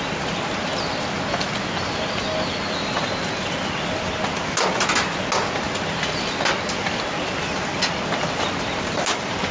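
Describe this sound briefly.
Sharp single clicks, about twenty at irregular intervals and some in quick pairs, over a steady hiss of forest background with a few faint bird calls.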